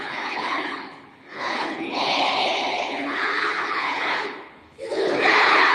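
Group of schoolchildren chanting in unison, loud and shouted, in phrases about two seconds long with short breaks between them.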